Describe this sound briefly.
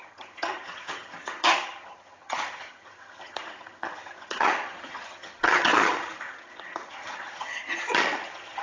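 A cardboard shipping box being opened by hand.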